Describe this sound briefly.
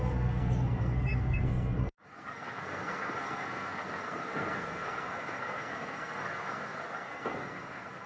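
M113-type tracked armoured carrier's diesel engine running with a deep, steady hum.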